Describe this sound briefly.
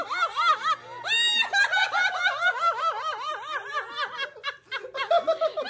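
Several people laughing together, in quick overlapping bursts, opening with a long high-pitched squeal.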